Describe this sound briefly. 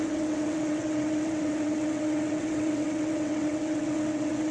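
Amphibious excavator's diesel engine running under load while it digs, its pitch wavering, with a few faint knocks.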